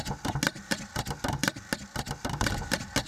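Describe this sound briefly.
Modular rhythm machine of eight wooden box modules whose electromechanical beaters strike the wood, playing rapid, dense knocking patterns.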